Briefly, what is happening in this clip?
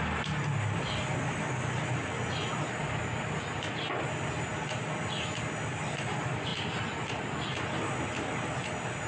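Scissors snipping hair.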